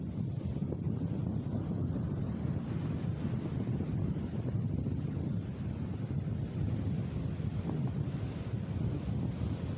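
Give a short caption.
Surf breaking steadily on a sandy beach, a continuous loud rush of waves, with wind buffeting the microphone and adding a low rumble.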